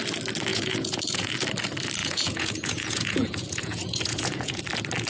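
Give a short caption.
Dried maize cobs being handled and shelled by hand: a dense, irregular crackling and clicking as one cob is rubbed against another and the hard kernels break loose and fall into a clay bowl.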